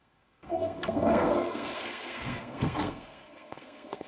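A toilet flushing: a rush of water that starts about half a second in and dies away over the next three seconds.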